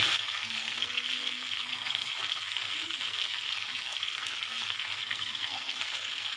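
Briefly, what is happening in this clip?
Chicken pieces frying in hot oil in a wok: a steady sizzle and bubbling.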